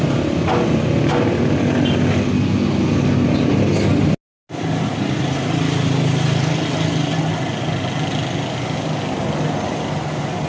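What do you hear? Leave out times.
Steady low rumble of a motor vehicle running.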